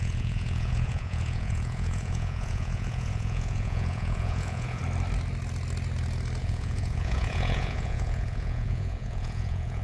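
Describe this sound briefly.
Kubota L4708 tractor's four-cylinder diesel engine running loud under load while it pulls a disc plough through dry field soil.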